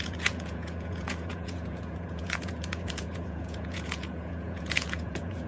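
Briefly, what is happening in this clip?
Plastic binder sleeves crinkling and clicking as the pages of a ring binder are turned and handled, with scattered short sharp clicks over a steady low hum.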